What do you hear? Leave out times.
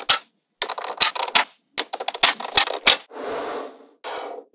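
Small magnetic balls clicking and snapping together in quick runs of sharp clicks, with stretches of rattling as they roll and jostle against each other.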